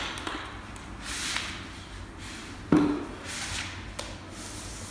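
Grout float scraping wet grout across floor tiles in a few separate swipes, with one sharp knock about three seconds in.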